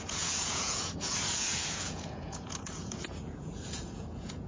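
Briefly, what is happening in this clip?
Self-adhesive foam weather stripping having its backing strip peeled off and being pressed onto the truck's metal core support.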